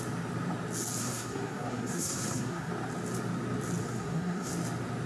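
Scissors snipping through long straight wig hair as layers are cut into it: about five short, crisp snips, roughly one a second, over a faint steady hum.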